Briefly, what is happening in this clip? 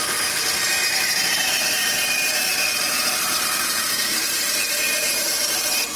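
Bandsaw cutting through a thick curved piece of wood for a boat frame.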